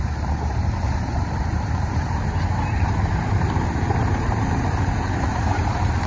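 Steady rain and road noise on a flooded street, with a low rumble. A motor vehicle's engine grows slowly louder as an auto-rickshaw drives up through the floodwater near the end.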